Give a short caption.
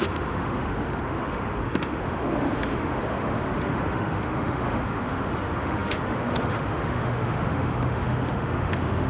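A person chewing and biting food, with a few small clicks, over a steady background of outdoor traffic noise.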